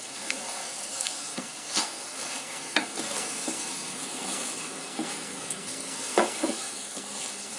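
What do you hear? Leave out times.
Grated carrot and sugar mixture sizzling in a kadhai as a spatula stirs through it. A few short scrapes and clicks of the spatula against the pan come through the steady hiss.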